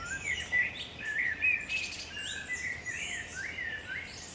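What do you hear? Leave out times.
Songbirds singing: short, warbling, up-and-down chirping phrases that come in clusters.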